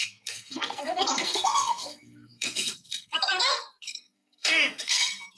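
People chatting and laughing, with a few short taps and scrapes.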